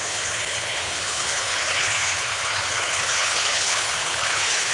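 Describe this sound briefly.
Boeing 737-800's CFM56-7B turbofan engines running at taxi power as the jet rolls slowly past: a steady jet rumble.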